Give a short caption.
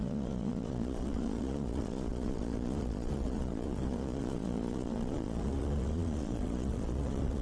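Briggs & Stratton LO206 kart engine running hard through a race lap, heard from the driver's seat.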